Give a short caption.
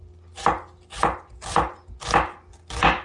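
A santoku knife slicing an onion on a wooden cutting board.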